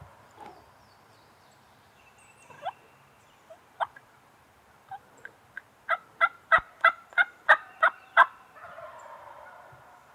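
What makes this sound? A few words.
turkey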